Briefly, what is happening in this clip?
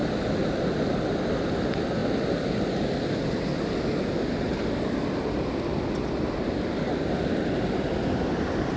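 Steady rush of water pouring over a concrete spillway, an even, unbroken noise with no let-up.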